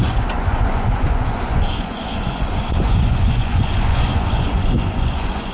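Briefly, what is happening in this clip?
Wind buffeting the microphone with a deep, uneven rumble while riding, mixed with road and vehicle traffic noise and a few light knocks.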